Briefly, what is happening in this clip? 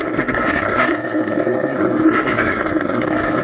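Steady drone of a bicycle in motion, picked up by a camera mounted on the bike: rolling and wind noise.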